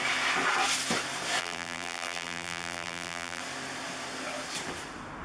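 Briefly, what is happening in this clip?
Baked loaves being unloaded from a wood-fired oven: a metal peel scrapes along the hearth, with irregular knocks and clatters as loaves are lifted out and handled.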